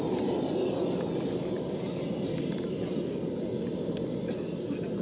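Model jet's turbine engine running as the radio-controlled jet taxis away, a steady rushing exhaust noise with a high hiss that slowly fades.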